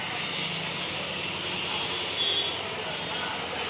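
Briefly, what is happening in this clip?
Busy street ambience of motor traffic and passers-by's voices, with a few short vehicle-horn toots breaking through.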